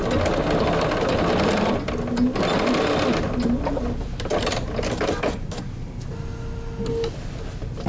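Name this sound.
sewing machine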